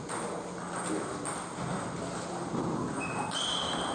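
Table tennis rally: the celluloid-type ball clicking sharply off paddles and table in an uneven series of ticks, with a few brief high squeaks in the second half.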